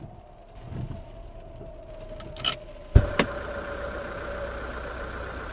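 Car engine idling steadily. A little over two and a half seconds in, a single loud thump is followed by a louder, steadier idle hum; before it the sound is quieter, with a few soft low thuds.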